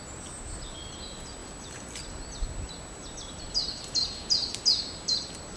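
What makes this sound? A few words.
songbird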